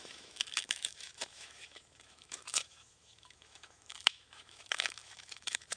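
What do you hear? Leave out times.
Birch bark being torn and peeled by hand, crackling and rustling with a few sharp snaps.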